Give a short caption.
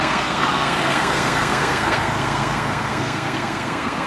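Passenger train rolling away along the track.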